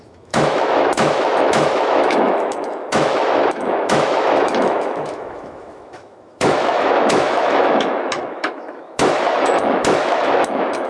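Semi-automatic UR-15 AR-15-pattern rifle with a 20-inch barrel and a three-chamber compensator firing about a dozen shots. The shots come in quick groups with short pauses between them, and each one echoes and dies away over about a second.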